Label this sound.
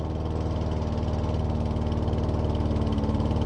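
lawnmower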